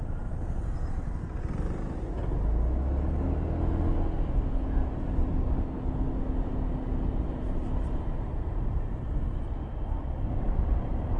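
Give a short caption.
Car driving in traffic: steady engine and road noise.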